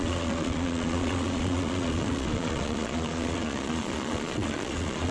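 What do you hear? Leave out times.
Steady sizzling of squid frying in oil in a closed electric deep fryer, under a low hum.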